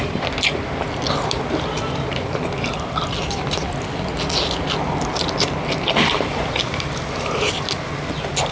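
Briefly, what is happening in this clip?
A man biting and chewing chicken-innards adobo with rice: irregular moist mouth clicks and crunchy bites, with no talk.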